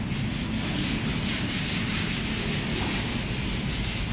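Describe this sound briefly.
Rubbing and scuffing noise from a hand-held phone carried at walking pace, over a steady low rumble.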